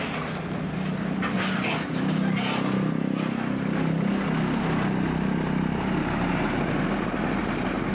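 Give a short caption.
Intercity coach diesel engine pulling away and driving off, a steady low drone with road noise.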